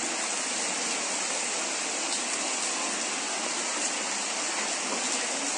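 Heavy rain pouring steadily, a dense even hiss, with an occasional sharp tap of a drip.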